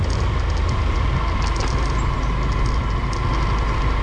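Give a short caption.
A vehicle being driven along a road: a steady low rumble with a thin, wavering engine whine, and frequent small rattles and clicks throughout.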